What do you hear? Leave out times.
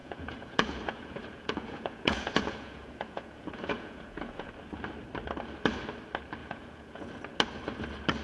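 Fireworks and firecrackers going off all around.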